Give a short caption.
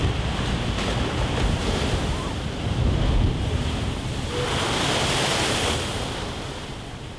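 Heavy storm surf from an offshore hurricane swell breaking against a concrete sea wall and rocks: a continuous rush of water and hiss of spray.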